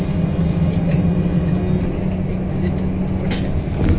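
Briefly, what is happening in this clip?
Cabin sound of a MAZ-103T trolleybus on the move: a steady electrical hum from the traction drive over road and tyre noise.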